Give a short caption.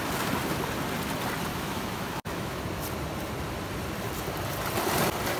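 Fast mountain river rushing over rocks: a steady, loud wash of white water, broken by a few very brief dropouts.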